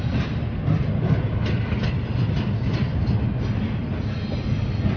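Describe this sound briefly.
Double-stack intermodal container train's well cars rolling past, a steady rumble with wheels clicking over rail joints.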